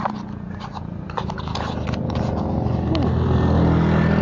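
Clicks and scraping of a handheld action camera being turned around, then a motorcycle engine growing louder as it passes close by.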